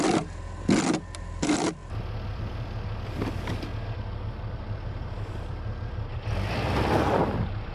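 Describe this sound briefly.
A metal snow shovel scraping through packed snow in about six quick strokes.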